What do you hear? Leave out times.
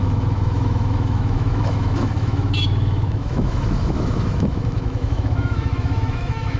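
Motorcycle engine running steadily under way, a constant low rumble with small rises and falls in engine speed.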